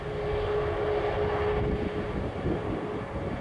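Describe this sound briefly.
Airbus A321neo airliner's jet engines running.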